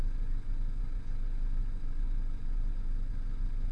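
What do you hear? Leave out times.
Lotus sports car with a Milltek exhaust idling at the tailpipes: a steady low rumble.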